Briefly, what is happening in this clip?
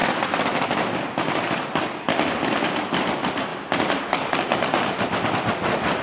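Firecrackers exploding.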